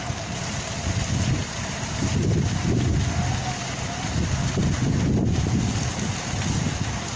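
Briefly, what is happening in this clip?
Water from a small artificial rock waterfall splashing steadily into a pond, with wind buffeting the microphone in low gusts.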